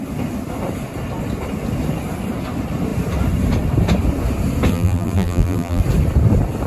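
Steam train hauled by the Schools class 4-4-0 locomotive Repton running along the line, a steady rumble of wheels and carriages that builds toward the middle, with a few sharp clicks of wheels over rail joints.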